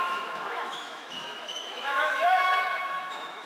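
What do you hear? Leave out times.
Players' voices calling out in a reverberant sports hall during floorball play.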